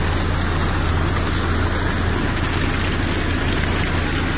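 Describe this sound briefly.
Steady rush of a fast, shallow mountain river running over rocks and stones, an even noise of water with no breaks.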